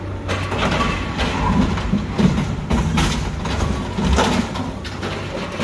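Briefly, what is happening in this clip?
Diesel engine of a Sennebogen material handler running steadily while its grapple tears apart an armored truck's steel body.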